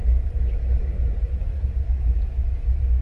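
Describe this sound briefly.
Underwater ambience picked up through a camera housing: a steady low rumble.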